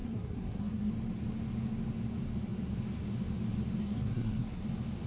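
Vehicle driving on beach sand, heard from inside the cab: a steady low rumble of engine and tyres with a constant hum.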